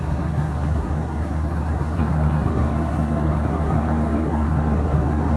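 Steady cabin noise of a Boeing 737-800 in cruise, heard inside the cabin: a low drone from the CFM56 engines and the rush of air past the fuselage. It steps up a little about two seconds in.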